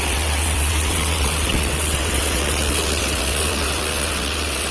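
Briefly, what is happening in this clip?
Sea surf washing onto the beach.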